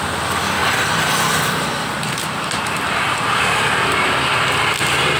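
Steady low hum of motor traffic running in the background, with a few short, light clicks and rustles as a plastic parts bag is handled.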